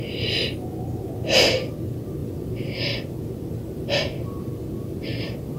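Soft, short breaths close to the microphone, about six of them roughly a second apart, the strongest nearly one and a half seconds in, over a low steady room hum.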